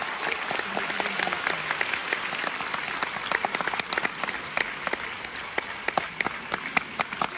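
Theatre audience applauding, a dense patter of many hands clapping, with a rising whoop from one voice near the end.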